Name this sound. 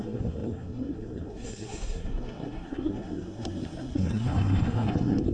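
scuba bubbles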